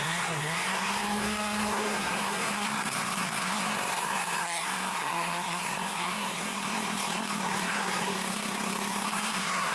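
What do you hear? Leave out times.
Electric random orbital sander switched on and spinning up, running steadily while sanding a wooden knife handle.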